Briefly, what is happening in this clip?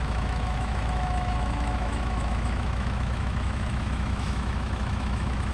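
Frick circular sawmill running steadily, powered by a Minneapolis Moline engine, with a loud low drone and a whine that sags and recovers in pitch a few times.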